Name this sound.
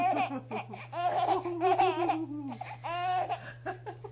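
baby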